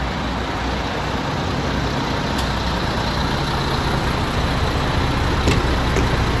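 MAN TGX 26.480 tractor unit's 480 bhp turbo diesel engine idling steadily, a low even rumble.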